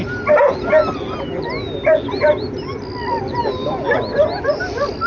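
A dog yelping, about five short, sharp calls in the first two and a half seconds. Small birds keep up quick chirping throughout.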